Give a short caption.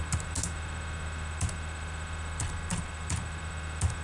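Typing on a computer keyboard.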